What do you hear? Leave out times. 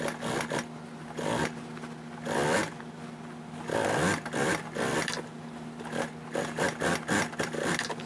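Fur and lining fabric of a mink vest rustling and rubbing in short bursts as they are handled and lined up at an industrial sewing machine, over a steady low hum.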